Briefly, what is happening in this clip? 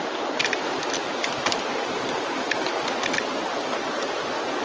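Outdoor riverside ambience.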